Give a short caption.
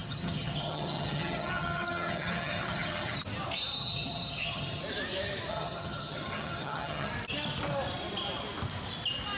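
Basketball bouncing on a hardwood gym floor during play, with voices calling and shouting in the hall.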